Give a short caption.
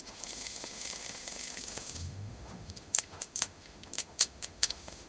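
A loose drill bit, worked by hand inside a Bic lighter's body, chipping and scraping at the plastic reinforcing wall: a string of small sharp clicks.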